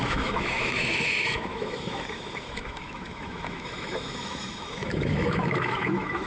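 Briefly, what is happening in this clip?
Scuba diver breathing through a regulator underwater: a hiss on each inhale.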